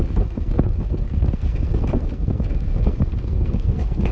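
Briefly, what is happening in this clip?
Wind buffeting a GoPro Hero 5 Session's microphone as a cross-country mountain bike is ridden, with a steady low rumble and constant rapid clicks and rattles from the tyres and bike over the dirt trail.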